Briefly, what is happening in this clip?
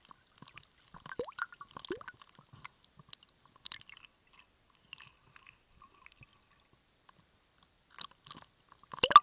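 Water movement and handling noise picked up by an underwater camera: scattered small clicks, crackles and squishy drip-like sounds that come in clusters.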